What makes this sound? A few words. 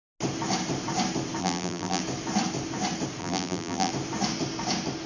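diesel engine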